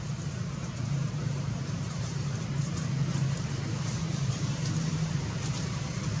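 Steady low rumble with a hiss over it and faint ticks now and then.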